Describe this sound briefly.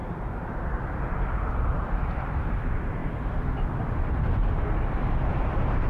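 Steady rumble of freeway traffic, swelling and easing as vehicles pass.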